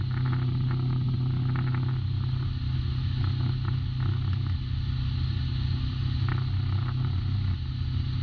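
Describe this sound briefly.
Outboard motor of a RIB boat running steadily, a constant low drone.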